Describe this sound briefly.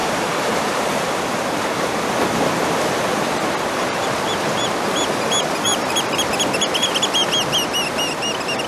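Steady wash of sea surf.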